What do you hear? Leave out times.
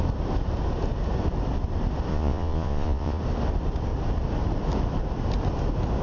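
Heavy wind buffeting on the microphone of a motorcycle-mounted camera at riding speed, over the steady running of the motorcycle's engine and tyres on a dirt road.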